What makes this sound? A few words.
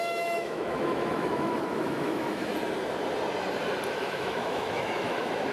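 passenger train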